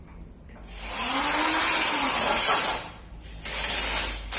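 Corded electric drill driving a fastener into the bed frame: the motor spins up with a rising whine about a second in and runs for about two seconds, then two shorter bursts follow.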